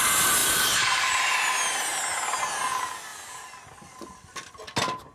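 Circular saw cutting slots across PVC pipe laterals. About half a second in, the trigger is let go and the blade winds down in a falling whine over the next couple of seconds. A few light knocks follow in the quiet.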